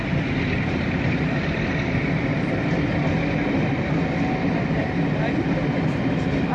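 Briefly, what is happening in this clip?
Steady running noise of a moving train heard from on board, even throughout.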